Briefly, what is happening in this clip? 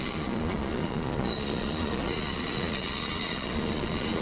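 Train wheels squealing on curved track through the station: shifting high-pitched squeals that come and go over a steady low hum and rumble of the moving train.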